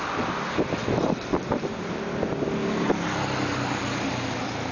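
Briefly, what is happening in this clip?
Blackpool double-deck tram running away along the promenade track, its motor humming steadily.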